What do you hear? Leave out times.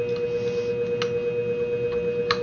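Scimech Flathone shear-sharpening machine running with a steady motor hum.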